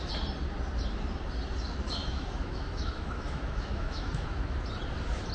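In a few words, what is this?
bird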